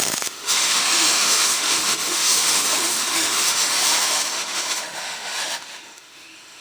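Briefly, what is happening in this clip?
Fountain fireworks (anar) spraying sparks with a steady rushing hiss.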